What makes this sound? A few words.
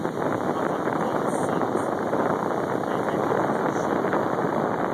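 wind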